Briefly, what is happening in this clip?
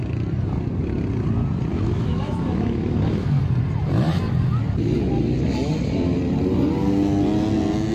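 Motocross dirt bikes racing, their engines revving up and falling back again and again as they pass, with voices over the top.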